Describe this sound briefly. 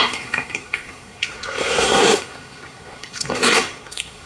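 Slurping spicy ramen broth from a wooden spoon: about four loud, hissing slurps.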